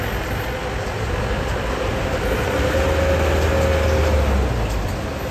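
Outdoor traffic noise with a heavy motor vehicle's engine rumble that grows louder about halfway through and then fades as it passes.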